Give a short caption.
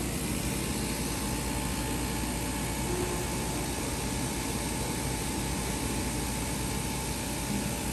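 Fully automatic bedsheet hemming machine running: a steady mechanical hum of its motors, rollers and sewing heads as the fabric feeds through.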